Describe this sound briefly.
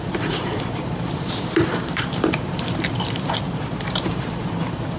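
Close-miked chewing of a mouthful of red beans and rice with smoked turkey and collard greens, with a few sharp clicks scattered through it, over a faint low hum.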